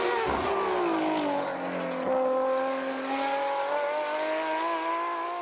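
Car engine running hard under acceleration. Its pitch drops over about a second and a half, then climbs steadily through the rest.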